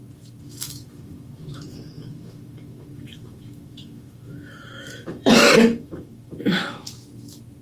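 A woman coughing hard once about five and a half seconds in, then a weaker cough about a second later, between faint sounds of eating chicken wings. She says she is sick.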